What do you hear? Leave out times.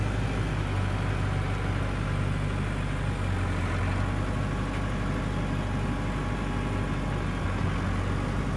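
LS Plus 80 tractor's diesel engine running steadily as it works the front-end loader and drives through mud.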